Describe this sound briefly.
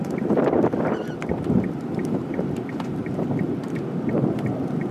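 Gusty wind buffeting the microphone outdoors under a tornadic supercell, with scattered sharp taps of raindrops.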